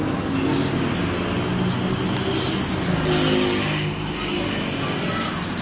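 Busy background noise: a steady low rumble with indistinct voices, and a few brief clicks.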